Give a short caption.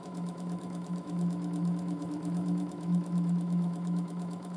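Domestic sewing machine stitching in free-motion quilting, its motor whirring at a speed that keeps changing.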